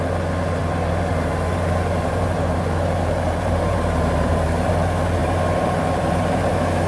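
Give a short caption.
Kubota L4508 tractor's 45-horsepower four-cylinder diesel engine running steadily under load as it pulls through a flooded rice paddy on long iron cage wheels. It grows gradually louder as the tractor approaches.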